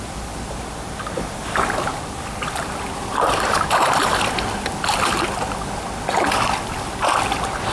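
Hooked pike splashing and thrashing at the surface beside a small boat: about six short, sharp splashes starting about two seconds in, the loudest about four seconds in.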